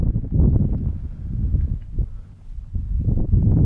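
Wind rumbling on the microphone, with a few faint knocks, easing off briefly a little past the middle.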